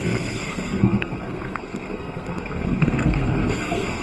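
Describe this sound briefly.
Underwater water noise with a low rumble.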